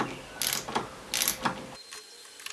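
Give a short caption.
Small ratchet driver clicking in short quick runs as the screws on the diesel fuel filter housing lid are tightened in a crisscross pattern.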